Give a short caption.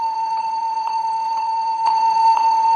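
Computer's continuous startup warning beep.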